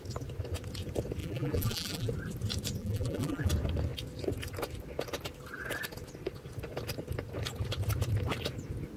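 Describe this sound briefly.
Close-miked eating sounds: chewing with a dense run of short, wet mouth clicks and smacks.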